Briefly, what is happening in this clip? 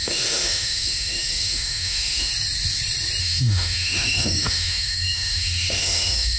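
High-pitched chorus of forest insects, a steady hiss with a regular pulse.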